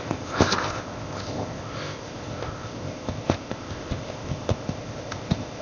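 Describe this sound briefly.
Hands working through the ash in a fire pit: scattered light clicks, scrapes and rustles, irregular and close.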